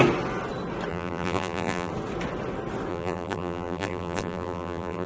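Ultrasonic wire-harness welding machine splicing copper wires: a short loud burst just after the start, then a steady hiss with a few light clicks.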